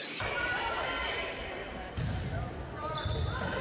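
Indistinct voices of people talking and calling out, with a ball bouncing on a hard floor several times in the second half.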